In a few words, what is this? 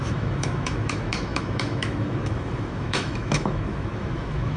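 cheese grater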